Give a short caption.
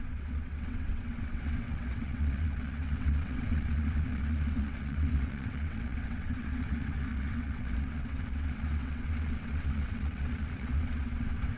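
Motorcycle running steadily at cruising speed on a gravel road, under a deep, constant rumble of wind and road noise.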